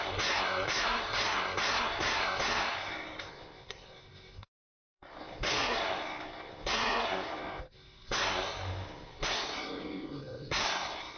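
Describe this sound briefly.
Pistol shots at steel targets.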